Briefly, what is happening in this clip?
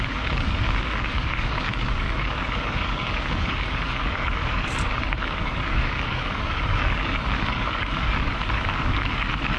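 Steady rushing, crackling noise of wind buffeting the microphone while moving along, with a deep rumble underneath and no pauses.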